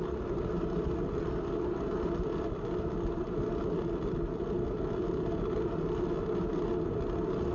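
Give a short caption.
Steady rush of wind over a camera mounted on a racing track bicycle, with the whir of the tyres and chain on the concrete track.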